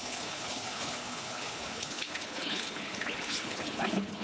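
Water running and spraying against stainless steel in a kitchen sink and cooking kettle. It hisses steadily at first, then turns uneven with a few small clatters.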